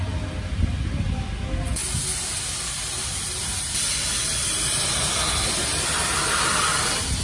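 High-pressure car-wash wand spraying water over a car's body: a loud steady hiss that starts suddenly about one and a half seconds in, after a low rumble. This is the pre-rinse, blasting bugs and dust off the paint.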